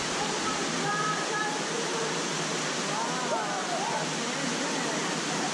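Steady rush of river water flowing through a narrow rock canyon, with faint voices calling in the distance.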